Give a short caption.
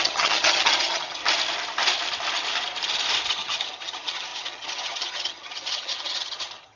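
A CC Container, a metal-framed shelved trolley on castors, rattling and clattering loudly as it is pushed over brick paving. This is the ordinary container that the low-noise CC Euro Trolley is compared against.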